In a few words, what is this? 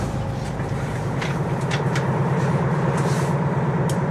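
boat engine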